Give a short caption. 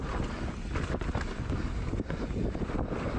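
Wind rushing over the camera microphone of a mountain bike descending fast, with the rumble of knobbly tyres on a dirt trail and frequent sharp knocks and rattles as the bike goes over bumps.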